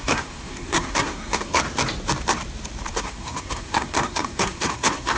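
Felting needle stabbing repeatedly into loose wool on a wet-felted background: faint quick punches, about four a second.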